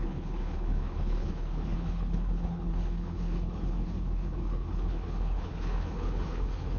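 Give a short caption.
Waves washing against shore rocks with wind on the microphone, under the low drone of a fishing ferry boat's engine as the boat backs away.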